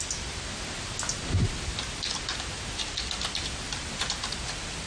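Computer keyboard keystrokes, irregular and unhurried, as a project name is typed, with a soft low thump about one and a half seconds in.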